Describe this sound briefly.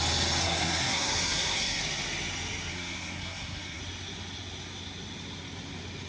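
A Class 57 diesel locomotive's EMD two-stroke V12 pulling away under power.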